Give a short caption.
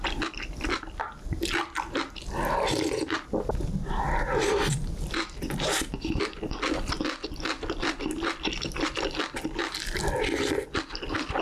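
Close-miked eating sounds: wet chewing and smacking of beef short-rib meat, with slurps of doenjang stew broth taken by the spoonful.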